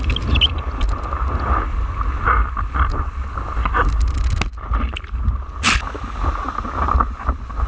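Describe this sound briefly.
Surf and rushing seawater heard from a camera mounted on the nose of a surfboard in breaking waves: a heavy low rumble of water and wind on the microphone, with frequent sharp splashes against the camera.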